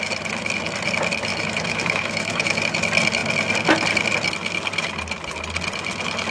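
Electric anchor windlass running steadily with a high whine, paying out anchor chain.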